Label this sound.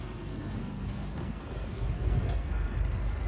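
road traffic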